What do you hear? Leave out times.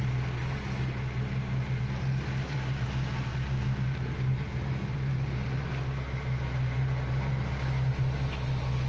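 Motorboat engine running steadily with a low hum, over a rush of wind and water noise.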